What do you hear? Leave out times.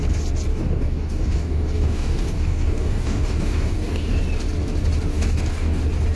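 Steady, loud rumble of a moving vehicle heard from inside: engine and road noise with a strong low hum.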